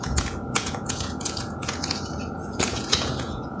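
Thin cardboard being handled and creased by hand along a fold line: a scatter of short, faint clicks and rustles at an irregular pace.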